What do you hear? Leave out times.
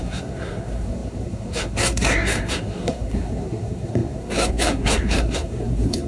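Rotary cutter blade rolling through leather onto a cutting mat, a faint rasping in several short bursts of quick strokes as thin strips are cut. Leather is a little harder to cut with the rotary cutter.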